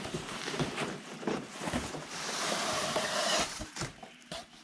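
Bubble wrap rustling and crinkling as a wrapped foam wing is pulled out of a cardboard box. The rustle thins out about three and a half seconds in, leaving a few light clicks.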